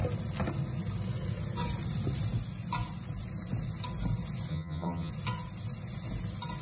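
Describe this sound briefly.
Chopped onion and ginger sizzling in oil in a steel wok.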